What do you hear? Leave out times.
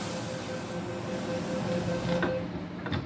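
MTR M-Train door closing: a rapid, steady beeping warning tone over a hiss.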